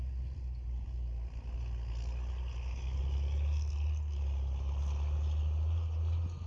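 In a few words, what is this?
tractor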